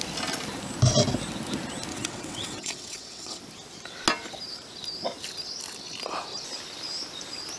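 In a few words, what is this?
cooking pot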